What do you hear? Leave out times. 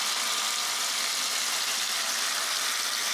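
Top-loading washing machine filling at full flow: a thick stream of water from the fill inlet splashes into the sudsy water and clothes in the drum, a steady rushing hiss.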